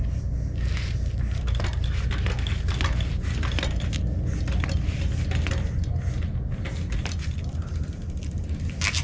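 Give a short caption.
Trials bicycle rolling and balancing slowly on a concrete driveway: scattered small clicks and crackles from the tyres and bike, over a steady low rumble.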